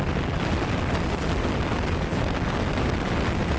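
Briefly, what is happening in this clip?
Loud, steady rush of a quadcopter drone's propellers mixed with wind buffeting its onboard microphone, with a faint motor whine.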